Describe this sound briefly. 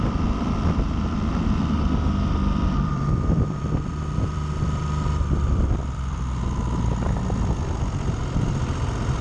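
Triumph Trident T160's three-cylinder engine under way, its revs rising and falling through the gears.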